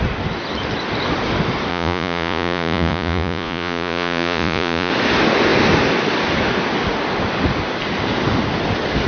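Ocean surf washing onto the beach, with wind buffeting the microphone. The wash swells to its loudest around the middle and then eases off a little.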